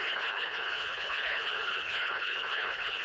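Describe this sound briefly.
A dense chorus of many frogs croaking at once, an unbroken, overlapping din of rapid calls at a steady level.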